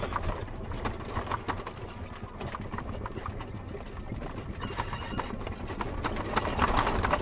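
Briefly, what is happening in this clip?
Side-by-side utility vehicle driving over rough ground, with continuous rattling and clattering from its frame and load.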